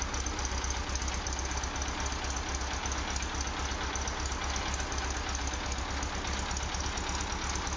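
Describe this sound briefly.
1948-style Farmall Cub tractor's small four-cylinder flathead engine running steadily, freshly rebuilt with new piston rings and bearings.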